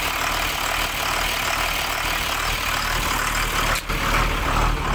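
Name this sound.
loader engine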